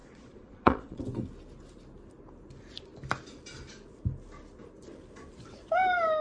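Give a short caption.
Scattered sharp knocks and clicks of small objects being handled and set down on a hard surface.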